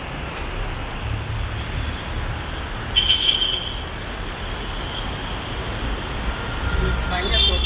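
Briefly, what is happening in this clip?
Continuous city road traffic: vehicle engines running and passing, with a couple of brief horn sounds.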